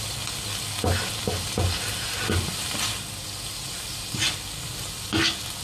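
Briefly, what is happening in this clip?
Spinach and sweet corn sizzling in a non-stick frying pan while a spatula stirs them, scraping and knocking against the pan in irregular clusters.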